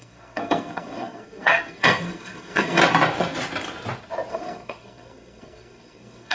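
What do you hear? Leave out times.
Aluminium pressure-cooker pot being handled and turned over on a wooden bench: a busy stretch of clanks and knocks of the metal pot, with two sharp knocks in it.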